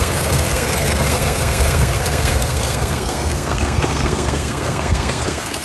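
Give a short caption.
Steady rain falling on pavement, plants and the building.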